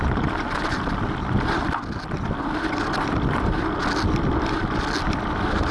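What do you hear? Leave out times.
Mountain bike riding a dirt-and-grass singletrack trail: tyres rolling over dry leaves and grass, with frequent small clicks and rattles from the bike, and wind buffeting the microphone.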